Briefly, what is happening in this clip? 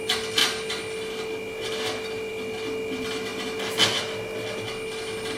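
A few light knocks and handling noises from a pen and cotton cloth being worked on a wooden tabletop.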